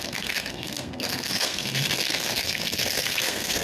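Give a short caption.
Trading-card pack wrapper crinkling and tearing as a pack is opened by hand.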